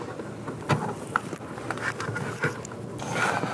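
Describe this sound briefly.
Wooden frame boards being handled and fitted together: a few light, sharp knocks.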